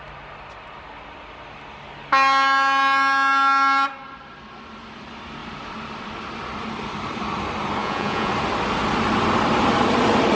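Class 460 electric multiple unit sounding its horn once, a single steady blast of under two seconds, then the rising rumble of the train drawing near and running past close by.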